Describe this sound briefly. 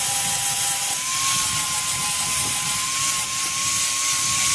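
Angle grinder with a grinding disc dressing welds on steel square tubing.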